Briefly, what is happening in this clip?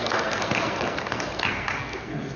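A small group of people clapping.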